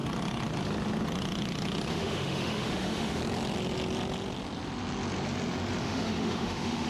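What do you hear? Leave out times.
Onboard sound of a superstock racing kart's single-cylinder engine running hard and steadily around a dirt oval.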